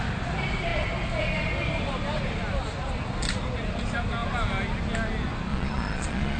Zhongxiao E. Rd., Taipei City - Occupied Executive Yuan
Student activism, Walking through the site in protest, People and students occupied the Executive Yuan